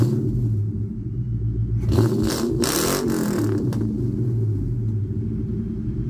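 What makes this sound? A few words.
car exhaust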